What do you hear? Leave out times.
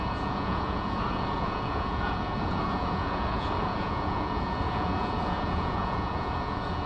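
Electric tram running along the track, heard from inside the car: a steady rumble of wheels on rail with a held whine from the drive.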